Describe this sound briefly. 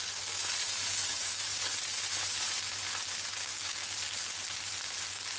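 Burger patties sizzling in hot oil in a frying pan: a steady hiss with scattered pops and crackles of spitting fat.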